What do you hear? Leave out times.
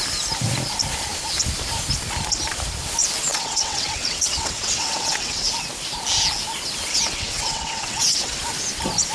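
Wild bush ambience: birds call again and again with short, high chirps, over occasional low grunts from a grazing Cape buffalo herd.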